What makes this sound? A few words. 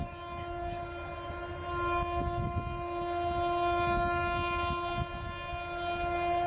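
train horn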